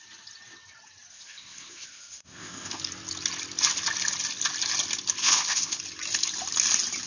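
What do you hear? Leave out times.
Water splashing and dripping as a net full of live tilapia is dipped into a bucket of water and lifted out, the fish thrashing.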